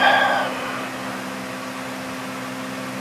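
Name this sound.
hum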